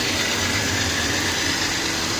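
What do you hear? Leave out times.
HO-scale model coal train rolling past: a steady running noise of the cars' wheels on the track, with a faint low hum.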